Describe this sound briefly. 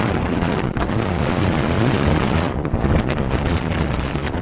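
Wind buffeting the microphone over the rush and splash of water along the hull of a Grand Soleil 39 sailing yacht heeled under sail. The noise is steady and low-heavy.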